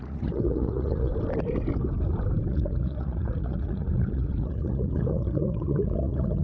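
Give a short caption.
Muffled underwater rushing and gurgling of lake water around an action camera held below the surface beside a moving kayak hull.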